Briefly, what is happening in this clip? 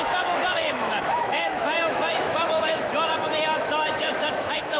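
A race caller's fast, continuous commentary, with no break, over what may be crowd noise.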